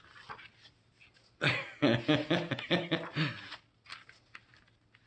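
A man laughing: a burst of chuckles about two seconds long in quick rhythmic pulses, followed by a few faint clicks.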